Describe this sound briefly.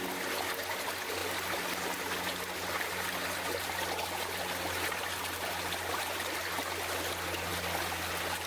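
Fast-flowing forest stream running steadily, an even rushing of water with a low steady hum underneath.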